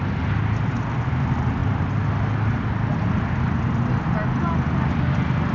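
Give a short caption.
A small engine running steadily with a low, even hum.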